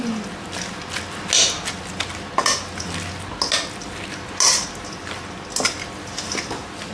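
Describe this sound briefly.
Metal spoon stirring minced pork and glass noodles in a stainless steel bowl.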